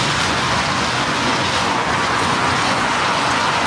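Steady, even rushing noise of outdoor street ambience, with a low hum in the first half second.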